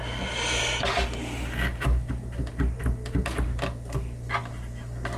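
A plastic speaker terminal cup being worked loose and pulled out of a bookshelf speaker's rear panel: irregular clicks and knocks with some scraping, over a steady low hum.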